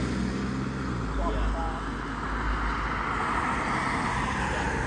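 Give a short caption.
A Ford Transit passenger van driving away.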